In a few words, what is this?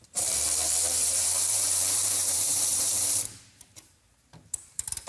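cordless ratchet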